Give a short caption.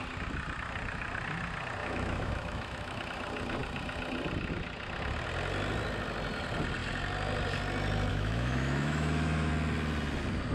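Homemade 4x4 tractor's engine running steadily.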